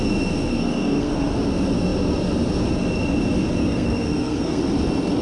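Jet airliner engines running, a steady low rumble with a thin high whine held on top.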